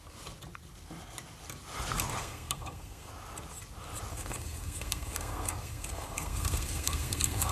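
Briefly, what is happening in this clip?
Light clicking and rubbing of a small hand driver with a 5.5 mm socket as it unscrews small bolts from the aluminium oil-filter housing.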